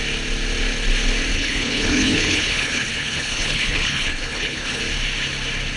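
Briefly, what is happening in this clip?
KTM enduro motorcycle engine heard from the rider's helmet, its pitch rising and falling over and over as the throttle is opened and closed on a rough dirt track, with wind hissing over the microphone.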